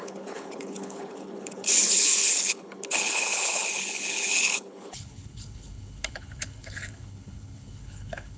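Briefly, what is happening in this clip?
Gloved hands refitting a diesel fuel filter housing and its pipe connectors: light clicks, scrapes and knocks of plastic parts.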